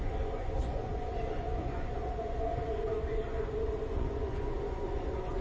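MTR East Rail line R-Train electric multiple unit heard from inside a car as it slows along a platform. Its traction motors give several whining tones that slowly fall in pitch over a steady rumble of wheels on rail.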